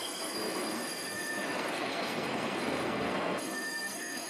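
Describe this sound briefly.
R142 subway train's wheels squealing as it rounds a tight loop curve: flange squeal from wheels grinding against the rail on the sharp bend. Several high-pitched squeal tones come and go over a steady, loud rumble of the wheels on the track.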